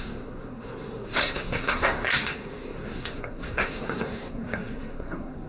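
Paper pages of a picture book rustling as it is handled and turned, a few short faint rustles clustered between about one and a half and four seconds in.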